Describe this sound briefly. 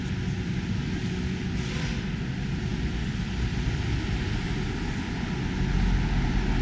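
Outdoor traffic rumble.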